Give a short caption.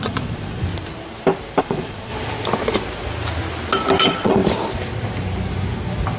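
Raw shrimp being handled in a stainless steel bowl ready for peeling.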